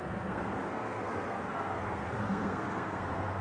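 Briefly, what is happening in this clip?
Airbus A380's four Engine Alliance GP7200 turbofans rumbling at climb thrust as the jet climbs away after takeoff.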